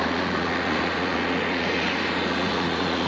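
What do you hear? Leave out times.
Borewell drilling rig running steadily while water and spray gush out of the newly struck borehole in a loud, continuous rush, over a steady low engine hum.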